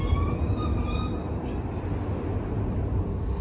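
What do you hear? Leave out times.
JR East E127-series electric train at a station platform.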